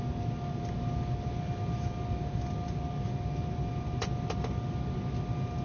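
Steady cabin noise inside an Embraer 190 airliner on landing approach: a low rumble of airflow and engines with a steady whine from its GE CF34 turbofans. Two short clicks a little after three and a half seconds in.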